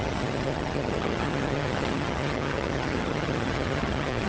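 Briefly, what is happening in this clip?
Fast mountain river, the Alazani, rushing over rocks in whitewater rapids, a steady unbroken roar of water.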